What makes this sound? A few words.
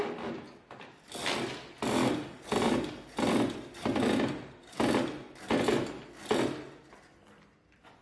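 fibreglass scraping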